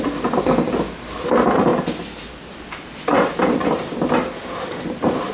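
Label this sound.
paintbrush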